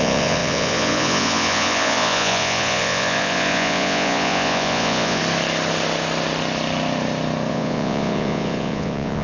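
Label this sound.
motorboat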